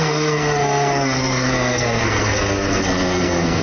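Koshine XN 105 pit bike engine running under way, its pitch coming down from a rev right at the start and then holding nearly steady, easing slightly lower a couple of times.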